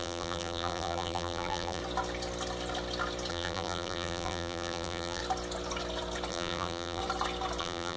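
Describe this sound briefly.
Aquarium filter running: a steady motor hum under continuous trickling, splashing water.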